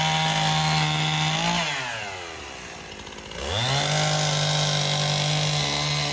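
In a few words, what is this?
chainsaw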